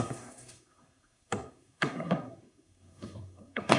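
A handful of separate knocks and thunks as the plastic cover panels of a Yamaha EF2000iS inverter generator are handled and fitted back on; the loudest knock comes near the end.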